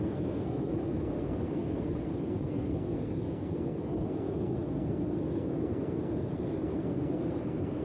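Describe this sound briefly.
Steady low rumble of breaking sea surf mixed with wind buffeting the microphone.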